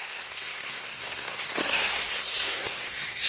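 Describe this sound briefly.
Water poured into hot fried spice paste in a wok, sizzling and hissing loudly.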